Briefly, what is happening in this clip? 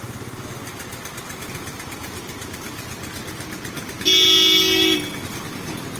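Road traffic crossing a level crossing: engines running steadily.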